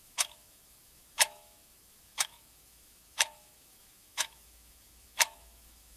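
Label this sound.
clock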